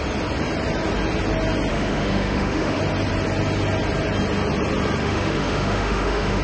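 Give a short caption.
Steady hum and whir of running machining-cell machinery, a CNC lathe with its robot loader.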